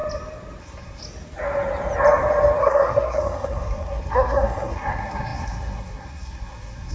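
Hunting dogs baying in three long, drawn-out cries, one after another: the pack is running a group of deer it has just jumped.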